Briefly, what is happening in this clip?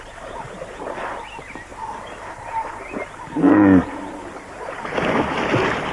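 A large wild animal's deep call.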